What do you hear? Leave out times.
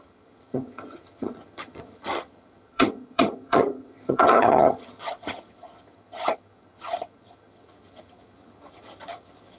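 Small wooden pieces being handled at a workbench.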